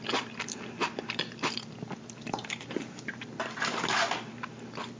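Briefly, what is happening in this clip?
Close-miked chewing of caprese salad (tomato slices and fresh mozzarella in balsamic dressing): wet, clicky mouth sounds.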